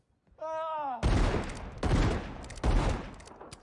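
Film gunfire from a revolver: a man's short cry, then loud shots with a long ringing echo. The first shot comes about a second in and another near three seconds.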